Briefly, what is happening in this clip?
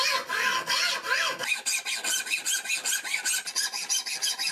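Hacksaw cutting through a G10 laminate block clamped in a bench vise: a steady run of quick rasping strokes.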